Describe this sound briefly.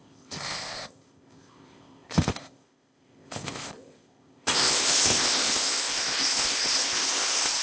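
Short bursts of stick welding on a steel bicycle rim, crackling over a faint hum.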